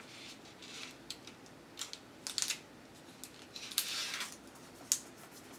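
Hands handling a strip of plastic drawing film and pressing tape down over registration pins: a few short, faint rustles and crackles, with one sharp click about five seconds in.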